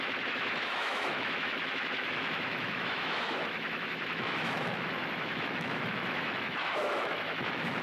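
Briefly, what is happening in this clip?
Machine-gun fire and rocket blasts from a UH-1 Huey helicopter gunship attacking a ground target, several loud blasts standing out over continuous firing.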